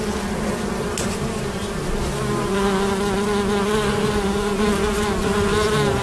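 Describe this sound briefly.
A swarm of honeybees buzzing as they fly around and forage, several wing-buzz tones overlapping and wavering in pitch.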